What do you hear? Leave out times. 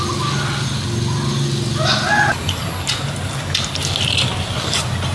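Domestic chickens clucking.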